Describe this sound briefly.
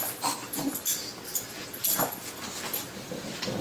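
An English bulldog and a puppy play-wrestling: a string of short, irregular breathy dog sounds and a few brief whimpers.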